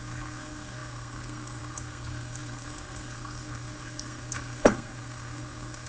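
Steady background hiss and hum, with a single sharp knock about four and a half seconds in as a beer glass is set down on the table.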